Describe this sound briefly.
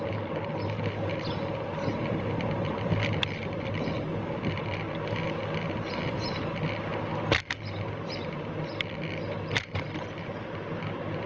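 Road traffic heard from a moving bicycle.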